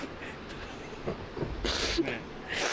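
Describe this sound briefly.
A woman laughing: a breathy burst.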